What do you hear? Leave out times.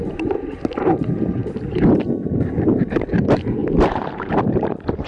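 Water splashing, sloshing and gurgling with a quick run of bubble pops, heard through a camera held underwater and at the surface.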